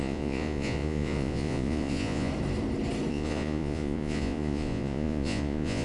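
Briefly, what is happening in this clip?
An engine running steadily.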